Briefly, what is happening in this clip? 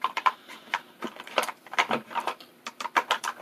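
Light clicks and clatter of small makeup items being rummaged through and handled, in short irregular runs of taps.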